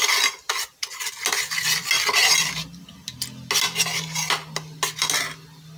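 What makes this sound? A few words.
spoon stirring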